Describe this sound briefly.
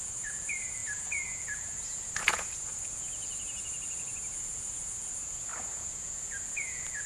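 Insects buzzing in a steady, high continuous drone, with a bird's short falling chirps repeated in pairs and a brief trill.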